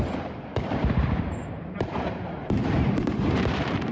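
Aerial fireworks shells bursting overhead: about seven sharp bangs at irregular spacing, two of them close together near the end, with a low rumble between them.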